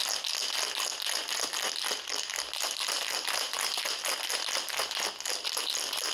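Ice cubes rattling inside a cocktail shaker being shaken hard, a fast even clatter of many strikes a second. It stops suddenly shortly before the end.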